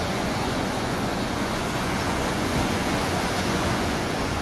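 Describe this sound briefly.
Steady rushing noise of sea surf and wind, even throughout with no distinct events.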